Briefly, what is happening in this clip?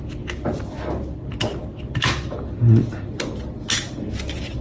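Sharp clicks and knocks of a Tokyo Marui M4A1 MWS gas blowback airsoft rifle being handled as its hinged-open upper and lower receiver are pressed back together and parts snap into place.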